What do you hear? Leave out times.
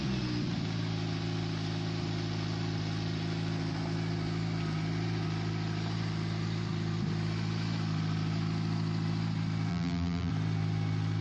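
Mitsubishi Lancer Evo VI Group A rally car's turbocharged 2.0-litre four-cylinder idling steadily.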